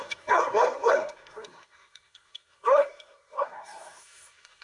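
A dog barking loudly: a quick run of about four barks, then two more spaced out, the last one drawn out a little longer.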